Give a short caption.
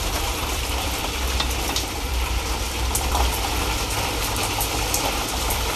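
Light rain falling steadily.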